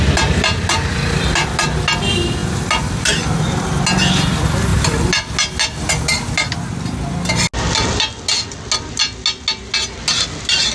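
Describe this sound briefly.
A steel spatula and knife clack against a flat iron griddle (tawa) in quick runs of strikes as a chickpea and onion filling is chopped and mixed, with frying sizzle underneath.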